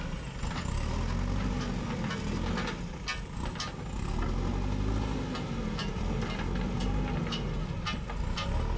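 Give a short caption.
JCB 3DX backhoe loader's diesel engine running under load as the machine works.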